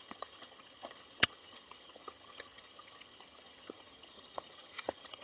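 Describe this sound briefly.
Light rain: scattered raindrops ticking at irregular intervals.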